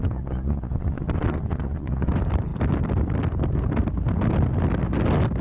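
Gale-force wind, about 70 mph, blasting across the microphone: a loud, constant rumbling buffet with gusts, growing a little stronger in the second half.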